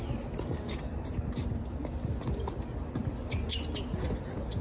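Tennis rally on a hard court: a few sharp pops of the ball off racquet strings and court, the first two about half a second apart near the start, with short shoe squeaks near the end.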